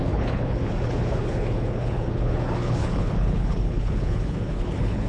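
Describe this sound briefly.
Fishing boat's engine droning steadily, a low hum under the hiss of wind and water.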